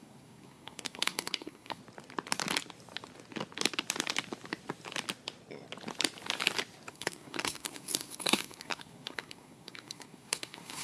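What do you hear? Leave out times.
A crinkly gummy bear bag being crumpled and handled up against the microphone.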